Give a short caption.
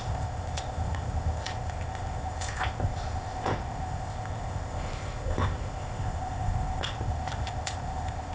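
Scattered light clicks and knocks as an AR-15 rifle and small tools are handled on a workbench.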